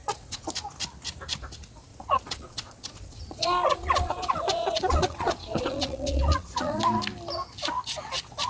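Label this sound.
poultry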